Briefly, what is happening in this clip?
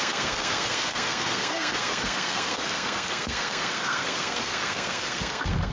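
Heavy rain falling steadily on a car, heard from inside the vehicle.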